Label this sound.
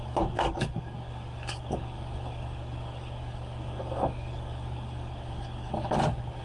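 sewing tools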